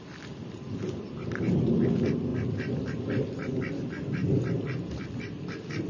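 Thunder rumbling after a rainstorm, with a duck quacking in a steady run of short calls, about four a second, from about one and a half seconds in.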